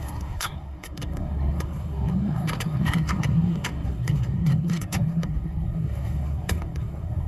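Small metallic clicks and ticks of a screwdriver and loose parts inside a KABA 3000-series push-button combination lock being taken apart, with one sharper click about half a second in. A low steady rumble runs underneath and grows louder after a second or so.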